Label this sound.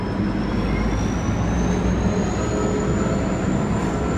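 train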